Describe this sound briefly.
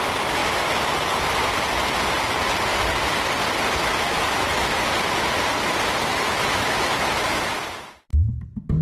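Steady rain pattering on a tent, heard from inside: an even, unbroken hiss with a low rumble underneath.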